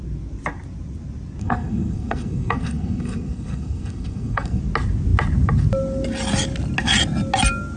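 Knife chopping onion on a wooden cutting board, a run of irregular sharp taps. About five and a half seconds in, the chopped onion is scraped off the board into a ceramic plate with a rasping slide and a few clinks.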